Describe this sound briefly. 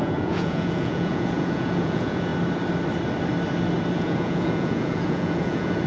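Jet airliner's engines and the rush of air heard inside the passenger cabin on approach: a steady, even roar with a constant low hum and a fainter high whine.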